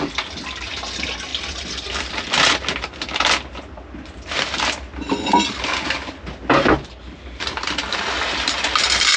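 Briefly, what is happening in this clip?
Kitchen clatter: dishes, utensils and containers knocked, clinked and set down on a counter, in a string of sharp knocks.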